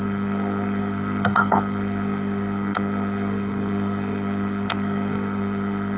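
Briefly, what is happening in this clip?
Computer mouse clicking.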